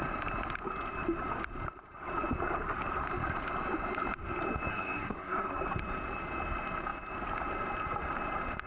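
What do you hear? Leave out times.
Steady underwater noise picked up by a submerged camera: an even rushing hiss with a constant hum running through it.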